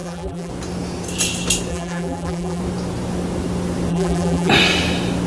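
Light clicks of a plastic ceiling-fan light-kit plate being handled and fitted against the fan's housing, with a sharper knock about four and a half seconds in, over a steady low hum.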